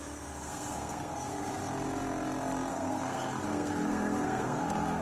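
Polaris Ranger utility vehicle driving past close by, its running sound growing steadily louder as it nears and peaking about four and a half seconds in.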